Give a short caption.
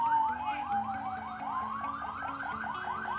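Emergency vehicle sirens sounding together.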